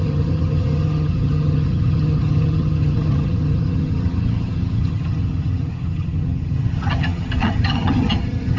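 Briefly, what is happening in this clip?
JCB 210LC tracked excavator's diesel engine running steadily under working load.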